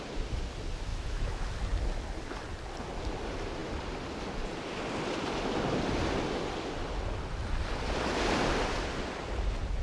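Ocean surf breaking and washing up a sandy beach, with wind buffeting the microphone as a low rumble. A wave's wash swells louder near the end.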